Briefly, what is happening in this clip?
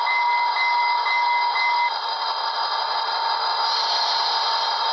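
HO scale model diesel locomotive's ESU LokSound decoder playing its diesel engine sound through the model's small speaker as it runs at slow speed: a loud, steady running sound.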